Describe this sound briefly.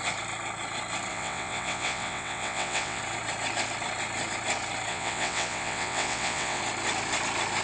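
Swaraj 744 FE tractor's three-cylinder diesel engine running steadily while its front-mounted hydraulic reaper cuts standing paddy, with a fast, even clatter over the engine. It grows gradually louder as the tractor comes closer.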